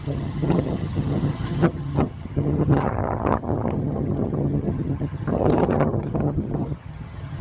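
Storm wind gusting against the microphone, loud and uneven, rising and falling with the gusts.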